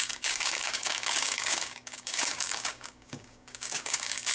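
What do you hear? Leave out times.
Foil trading-card pack wrappers crinkling as packs of Cosmic Chrome baseball cards are ripped open one after another.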